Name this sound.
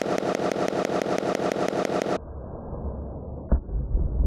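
pellet gun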